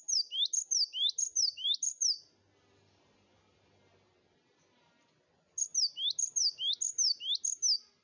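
Cinereous tit (gelatik batu) singing: two loud phrases of about four repeated high, two-part whistled notes, each note a falling then a rising sweep, with a pause of about three seconds between the phrases.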